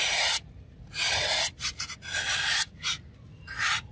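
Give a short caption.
A steel knife blade with a serrated spine slicing through a thin green foam sheet, in about a dozen short scraping strokes with brief pauses between them.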